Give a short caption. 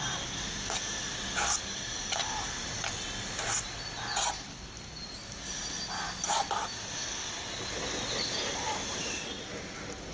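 A hand squishing and mixing soft idli cubes with mutton gravy in a bowl, making a string of short wet squelches. Birds chirp faintly in the background.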